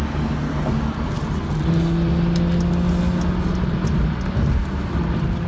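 Cars at motorway speed heard from inside a moving car: tyre and road rumble with a steady engine drone that steps up slightly in pitch about two seconds in, as a Porsche 911 GT3 RS overtakes and pulls away.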